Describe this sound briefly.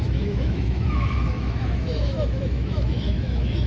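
Busy city street ambience: a steady low rumble of traffic with scattered passers-by talking and a few sharp clicks.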